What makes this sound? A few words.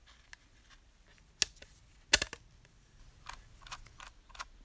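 model parts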